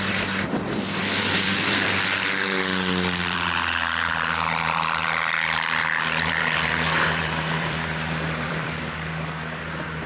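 Van's RV-8 light aircraft's piston engine and propeller at takeoff power, growing louder as it rolls down the runway and lifts off. The pitch drops as it passes, two and a half to three and a half seconds in. It then drones steadily and fades as the plane climbs away.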